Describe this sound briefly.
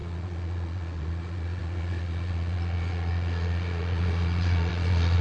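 A low, steady rumble that swells gradually louder.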